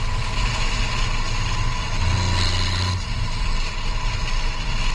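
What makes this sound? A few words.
tractor engine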